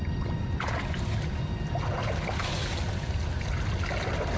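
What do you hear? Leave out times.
Monkeys swimming and splashing in shallow river water.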